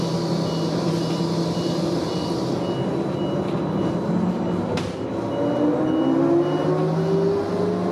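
Neoplan AN440LF electric trolleybus heard from inside while moving: the electric traction drive gives a steady hum, then a whine that rises in pitch from about five seconds in as the bus speeds up. A high beep repeats at a steady pace throughout, and there is one sharp click about five seconds in.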